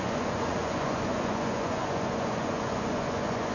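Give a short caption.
Steady rush of cockpit noise inside an Embraer E175 airliner on final approach: airflow and engine noise, with a faint low hum underneath.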